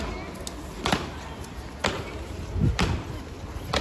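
Honour guards' boots stamping on stone paving in a slow ceremonial march: five sharp stamps about a second apart.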